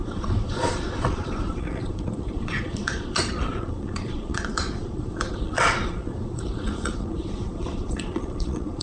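Metal butter knife scraping and clicking against a tin can while scooping out canned tuna and spreading it on toast: scattered soft clicks and scrapes, with one sharper click about five and a half seconds in.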